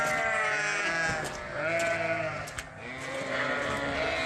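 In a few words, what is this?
sheep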